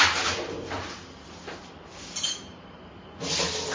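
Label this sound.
spoon scraping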